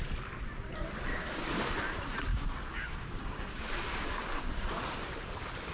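Waves washing ashore in a steady rush, with wind buffeting the microphone in low thuds.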